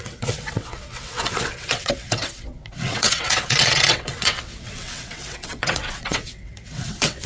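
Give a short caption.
Cardstock being folded along its score lines and burnished with a bone folder on a glass craft mat. The glass makes it loud: irregular clacks and taps of the folder and paper on the glass.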